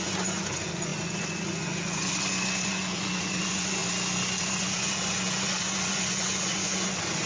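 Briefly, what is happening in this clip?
ATV engine running at a steady pace while riding a trail, holding an even note.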